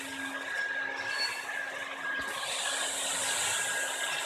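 Automatic hot-air floor welding machine running as it welds a linoleum seam: the hot-air blower's steady hiss over a steady hum and a faint high whistle. The hiss grows brighter about two and a half seconds in.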